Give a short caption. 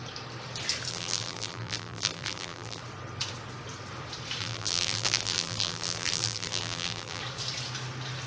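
Water running from a garden hose and splashing on a tiled floor while a mop is pushed across the wet tiles, the swishing coming and going, over a steady low hum.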